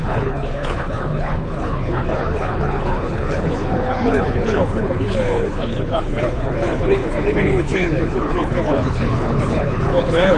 market, Oprtalj, Croatia - small talks
sunday, antique market, slowly walking around, voices - small talks, bargaining, car, vinyl plate
9 September 2012, 12:13